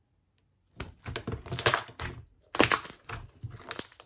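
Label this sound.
slime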